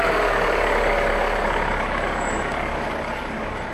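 Renault Master minibus engine running with a steady low rumble, its sound slowly fading.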